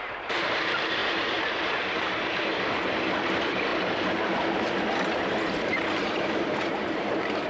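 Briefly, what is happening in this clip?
An EMD GP7 diesel locomotive runs close by with passenger cars: its engine hums steadily under a dense rattle of wheels clicking over rail joints, with light squeals.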